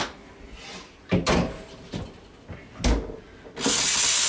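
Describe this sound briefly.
Short knocks and clatter of a milk jug and stainless milk pitcher handled on a countertop.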